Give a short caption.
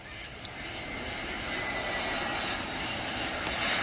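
Airbus A320 airliner on landing approach flying low past, the rush of its jet engines growing steadily louder, with a faint high whine.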